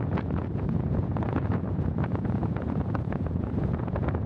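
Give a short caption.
Wind rushing and buffeting over the microphone of a moving vehicle, mixed with steady road noise.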